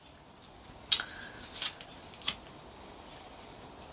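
Tarot cards being handled: three short snaps and rustles of the cards, about two-thirds of a second apart, over faint room hiss.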